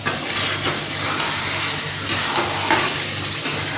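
Chicken sizzling in oil in a metal kadai as a wooden spatula stirs it, with several sharper scrapes and knocks of the spatula against the pan. The meat is at the kosha stage, fried down until the oil has separated.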